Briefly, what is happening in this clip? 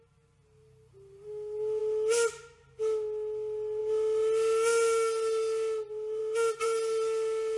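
Locomotive steam whistle blown on compressed air rather than steam, sounding one steady note in three long blasts, with short toots between them.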